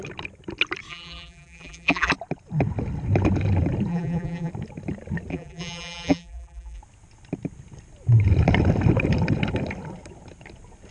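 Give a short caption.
Diver breathing through a regulator underwater: a short hiss on each inhale.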